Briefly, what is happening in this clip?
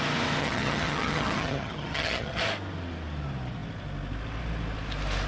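Mitsubishi Shogun Sport 2.5 TD's four-cylinder turbodiesel working in the mud, its revs rising and falling again and again as the street-tyred wheels struggle for grip in deep ruts, over a constant hiss of tyre and mud noise.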